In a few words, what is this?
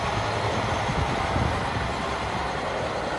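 truck engine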